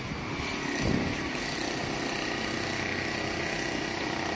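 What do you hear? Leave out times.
Steady outdoor city noise, mostly the hum of distant traffic, with a few short low bumps.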